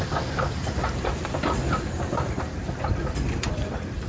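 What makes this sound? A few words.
footsteps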